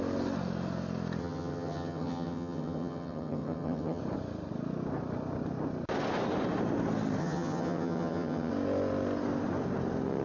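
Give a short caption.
Motorcycle engines running while riding, heard from the rider's onboard camera, with wind rushing over the microphone. The engine pitch rises and falls with the throttle.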